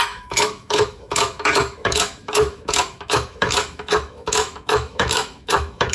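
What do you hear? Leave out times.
Hydraulic shop press being pumped to drive a crankshaft bearing sleeve into a Can-Am Gen 1 Rotax aluminium crankcase.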